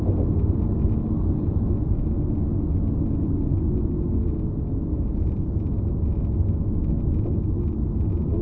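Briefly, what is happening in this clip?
2019 Mercedes-AMG C43's twin-turbo V6, with its AMG performance exhaust in Sport+ mode, heard from inside the cabin over a steady road rumble.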